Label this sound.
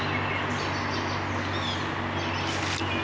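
bird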